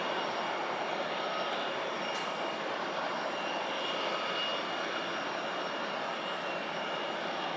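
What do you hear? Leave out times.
Boeing 787 Dreamliner's Rolls-Royce Trent 1000 turbofans on final approach with gear down.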